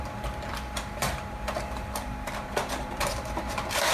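A Funko Pop cardboard window box being handled and opened on a table: light taps, clicks and scrapes of cardboard, then a louder crackle about four seconds in as the box flap is pulled open.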